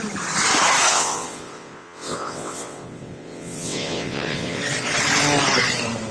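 Racing go-kart engines running at speed, swelling louder about half a second in and again about five and a half seconds in.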